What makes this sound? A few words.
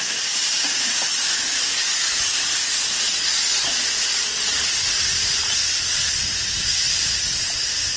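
steam locomotive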